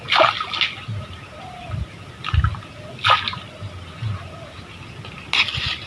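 Small pieces of bait tossed by hand into shallow river water, landing with short plops and splashes, about five in all, spread a second or more apart.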